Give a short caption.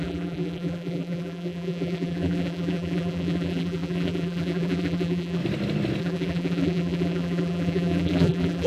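Car engine running at low speed with a steady rumble.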